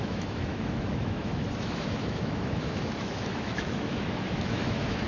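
Wind buffeting the microphone: a steady, gusting low rumble.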